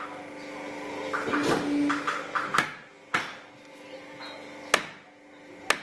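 A hammer striking, about five sharp knocks spaced unevenly through the second half, over a steady hum and some background voices.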